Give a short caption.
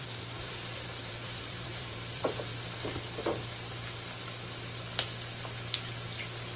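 Diced tomatoes, onion and garlic sizzling in a non-stick frying pan as they are stirred with a slotted spatula, which scrapes and taps against the pan now and then. A steady low hum runs underneath.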